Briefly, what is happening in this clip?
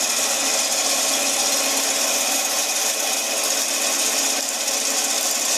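SIP 10-inch bandsaw running with a steady high whine, its blade cutting through wooden skirting board.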